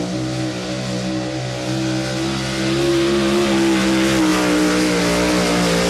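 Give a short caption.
Modified Dodge pickup's engine at full throttle, pulling a weight sled on a dirt track.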